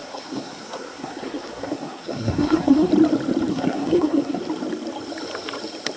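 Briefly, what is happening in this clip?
Scuba divers breathing out through their regulators underwater.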